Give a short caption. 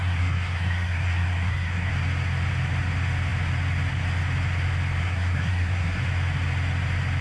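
Cessna Hawk XP II's propeller and six-cylinder Continental IO-360 engine droning steadily in flight, heard from outside the cabin with a steady rush of airflow over it.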